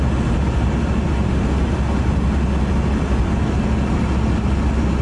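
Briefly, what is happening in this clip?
A vehicle engine running steadily: a constant low rumble that does not change.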